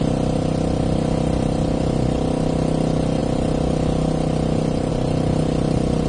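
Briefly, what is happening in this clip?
Small engine aboard a bamboo-outrigger fishing boat running steadily at a constant speed.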